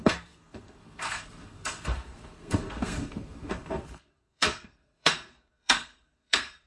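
Clattering and knocking as a white bed-support channel is handled and set against the camper wall, then a hammer striking it steadily, about six blows roughly two-thirds of a second apart over the last three seconds.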